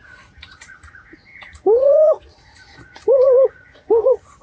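A dog whining in three short whimpers, the first arched, the second wavering, the last short. Small birds chirp faintly in the background.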